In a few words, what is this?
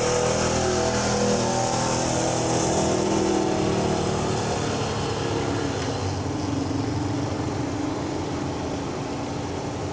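engine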